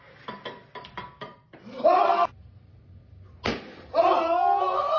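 A run of light, sharp knocks and clatters of plastic party cups, a brief shout, then a single sharp smack about three and a half seconds in, followed by loud wordless shouting from young men.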